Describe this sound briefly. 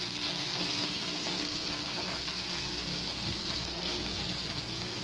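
Small tangra catfish frying in hot oil in a pan: a steady sizzle as the fish are laid into the oil.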